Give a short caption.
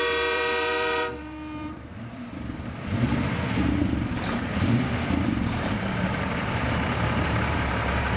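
Diesel semi-truck engines running.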